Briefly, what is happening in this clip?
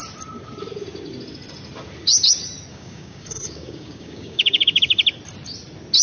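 Male Van Hasselt's sunbird (kolibri ninja) singing its sharp, high 'tembakan' notes.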